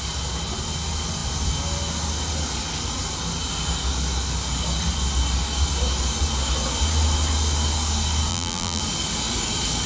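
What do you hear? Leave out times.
Steady hiss of room background noise with a faint constant high tone and a low hum.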